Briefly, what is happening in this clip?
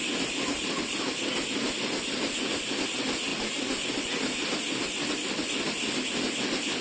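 Tappeta gullu folk dance: a group of small hand-beaten tappeta frame drums played together in a fast, steady rhythm, over the continuous jingling of the bell clusters tied at the dancers' waists.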